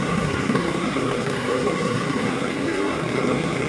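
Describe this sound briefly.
A small engine running steadily at an even idle.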